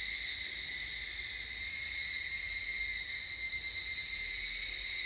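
A steady, shrill high-pitched buzzing drone, insect-like in character, with a faint low rumble underneath.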